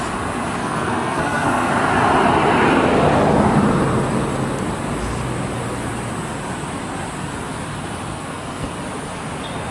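A vehicle passing by. Its noise swells to a peak about one and a half to three and a half seconds in, drops in pitch as it goes away, and fades into steady outdoor traffic noise.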